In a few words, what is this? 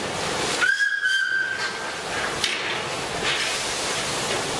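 steam locomotive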